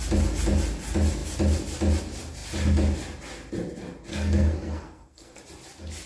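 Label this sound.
paintbrush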